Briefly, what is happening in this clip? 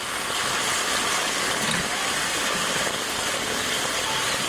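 Marinated meat sizzling steadily in a hot pan on a portable gas stove, with a few sharp clicks of a utensil against the pan.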